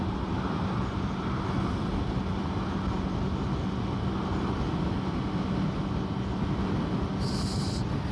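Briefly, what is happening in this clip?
Suzuki GSX-S750's inline-four engine holding a steady cruising note at highway speed, over heavy wind rush.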